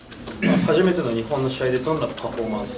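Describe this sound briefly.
A man speaking, most likely Japanese that the transcript left out.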